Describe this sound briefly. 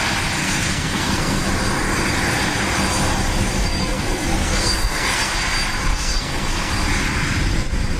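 Fairchild Dornier Alpha Jet's twin Larzac turbofan engines running at taxi power: a steady high whine over a constant rushing jet noise.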